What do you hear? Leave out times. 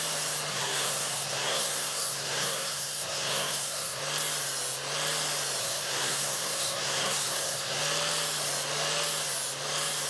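Angle grinder with a 40-grit Pferd flap disc grinding a TIG weld flush on 316 stainless steel tube, its motor note wavering slightly in a regular rhythm under load.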